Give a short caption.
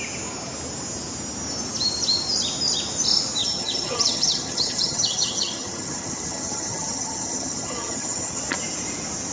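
Outdoor ambience: a steady high insect drone.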